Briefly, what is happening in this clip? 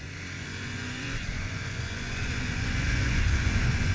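Honda CBR250R's single-cylinder engine pulling away from a standstill, its pitch climbing in steps as the rider shifts up through the gears.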